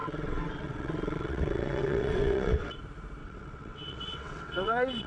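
Motorcycle engine accelerating, rising in pitch and getting louder over about three seconds, then cutting off abruptly into a quieter stretch of road noise. A man's voice starts near the end.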